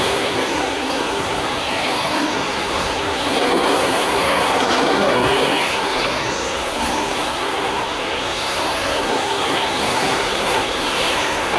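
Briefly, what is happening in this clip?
Several 1:10 electric touring RC cars with 17.5-turn brushless motors racing on carpet: a steady whir of motors and tyres with short rising and falling whines as cars pass.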